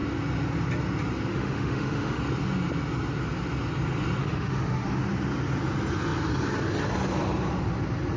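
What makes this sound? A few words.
road roller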